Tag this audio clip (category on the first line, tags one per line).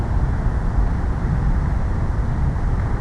Soundscapes > Nature
soundscape
natural-soundscape
raspberry-pi
phenological-recording
meadow
alice-holt-forest
nature
field-recording